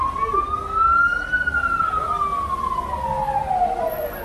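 Emergency vehicle siren sounding one slow wail, rising in pitch for about two seconds and then falling for about three, over a low rumble of street traffic.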